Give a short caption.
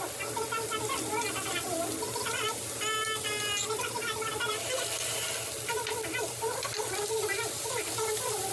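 Pork belly and seafood sizzling on a tabletop grill plate, with metal tongs clicking and scraping against the grill as the pieces are turned.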